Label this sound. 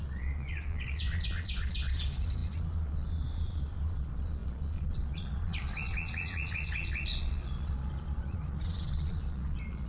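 bird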